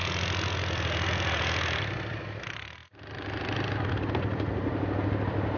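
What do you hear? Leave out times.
Max II 6x6 amphibious ATV's engine running under load as it is driven through snow, its note rising and falling with the throttle.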